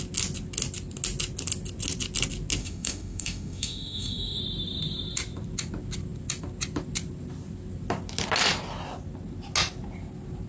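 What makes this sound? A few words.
blade scraping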